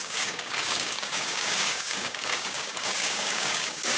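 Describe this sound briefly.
Aspen wood-shaving bedding being shaken out of a plastic bag onto the cage floor.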